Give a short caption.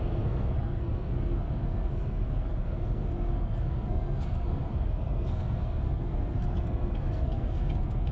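Steady road and engine rumble of a car cruising on a highway, heard from inside the cabin.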